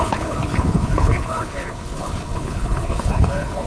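Tennis ball knocked back and forth on an outdoor hard court during a rally: two sharp strokes, a racket hit and a bounce, within the first second and a half, then fainter knocks. Distant voices are heard underneath.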